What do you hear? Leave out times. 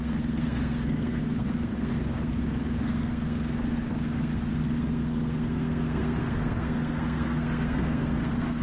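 A cabin cruiser's engine runs steadily under way at raised throttle.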